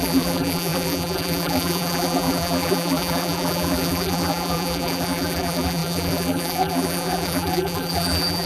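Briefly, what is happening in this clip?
Steady rumble of heavy, slow-moving city traffic.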